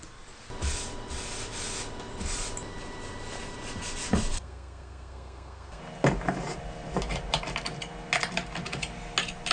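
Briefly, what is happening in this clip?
Workshop handling sounds: a quick series of clicks and knocks as wooden parts, clamps and the router are set down and fitted together.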